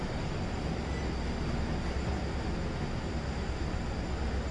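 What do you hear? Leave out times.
Passenger train running along the track.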